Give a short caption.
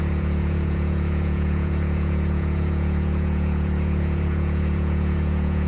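A 3 hp portable fire-fighting water pump's engine running steadily at full throttle, pumping at nearly maximum water volume, with the hiss of the hose nozzle's spray.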